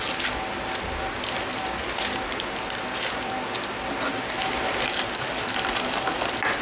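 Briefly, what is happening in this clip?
Papers, file folders and plastic negative sleeves being handled: scattered light clicks, taps and rustles as files are leafed through in a wooden drawer and sleeves of negatives are lifted, over a faint steady hum.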